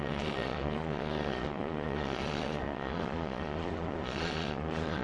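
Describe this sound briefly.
Heavy diesel engine idling steadily, a low even hum.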